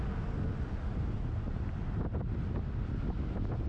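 Wind buffeting the microphone of a moving motor scooter as a steady low rumble, over the hiss of tyres on a wet road.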